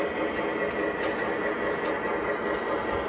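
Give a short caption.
Lionel RS-11 O-gauge model diesel locomotive running on three-rail tubular track, pulling freight cars: a steady motor and wheel rumble with faint, irregular clicks.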